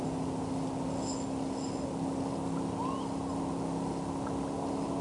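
Steady low hum of a motor, with a few faint bird chirps.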